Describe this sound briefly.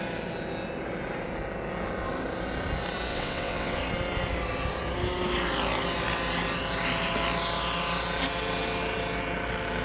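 Model airplane's .15-size nitro glow engine running in flight, its propeller buzzing steadily.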